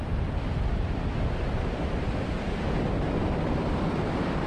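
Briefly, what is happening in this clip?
Ocean surf breaking on a sandy beach, a steady rush of waves, with wind buffeting the microphone.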